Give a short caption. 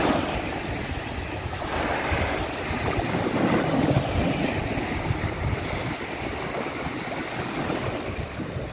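Small lake waves washing in over a beach of small pebbles.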